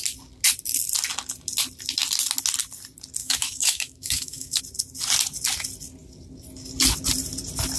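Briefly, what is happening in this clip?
Plastic wrapping crinkling and crackling in short, irregular bursts as it is peeled and torn by hand off a Mini Brands capsule ball, with small clicks from the plastic ball being handled.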